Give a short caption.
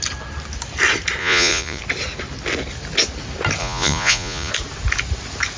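Someone eating noodle soup: a metal spoon clicking against a ceramic bowl again and again.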